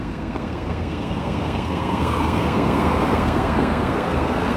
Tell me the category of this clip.
Soundscapes > Urban